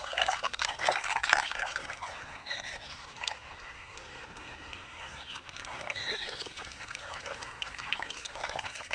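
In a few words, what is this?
river water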